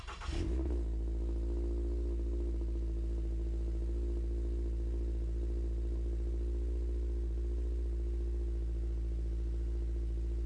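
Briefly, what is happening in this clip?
A 2022 Subaru BRZ's 2.4-litre flat-four starts through a used, worn-in Perrin 3-inch cat-back exhaust.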